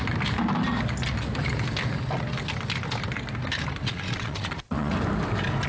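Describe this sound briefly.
Aerosol spray-paint cans hissing.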